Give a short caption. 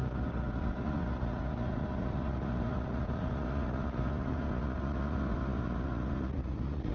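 Bajaj Pulsar NS160's single-cylinder engine pulling hard under full throttle at highway speed, its note climbing steadily through the revs, with a dense rumble of wind on the microphone.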